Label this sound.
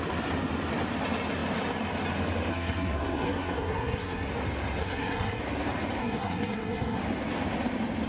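diesel train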